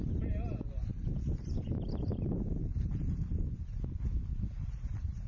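Hooves of a saddled Quarter Horse mare walking on dry, packed dirt, under a steady low rumble of wind on the microphone, with faint voices in the background.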